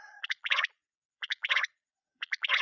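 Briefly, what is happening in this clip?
Male common quail calling.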